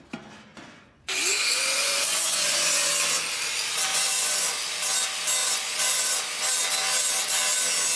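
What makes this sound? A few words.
power tool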